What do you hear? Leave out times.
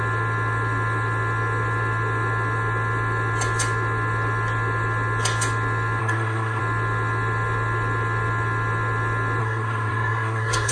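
Steady electrical hum, a low drone with a thin higher whine over it, unchanging throughout, with a few faint clicks.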